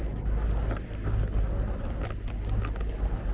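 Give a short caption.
Street ambience: a steady low rumble with scattered sharp taps and clicks at irregular intervals.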